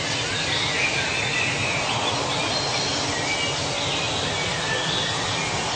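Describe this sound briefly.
Tropical forest ambience: a steady hiss of background noise with faint, scattered bird calls and chirps over it.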